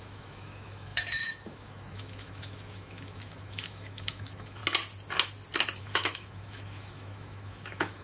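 A silicone spatula mixing egg salad in a glass bowl, scraping and tapping against the glass: a ringing clink about a second in, then a run of sharp clicks and scrapes in the second half. A steady low hum runs underneath.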